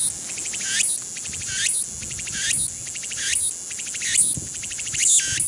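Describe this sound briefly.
Meimuna opalifera (tsukutsukuboshi) cicada singing.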